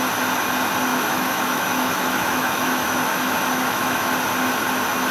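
Industrial factory machine running continuously: a dense mechanical hiss and hum with a few steady whining tones, and a low hum that pulses evenly about twice a second.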